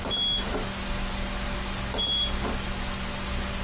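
IBM 3488 InfoWindow display station giving two short high beeps about two seconds apart, each with faint keyboard key clicks around it. This is the terminal's alarm for a keystroke it won't accept in its setup menu.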